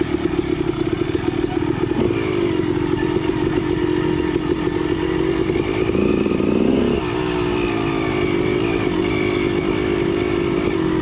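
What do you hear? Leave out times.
Dirt bike engine running under way on a trail, mostly at a steady pitch.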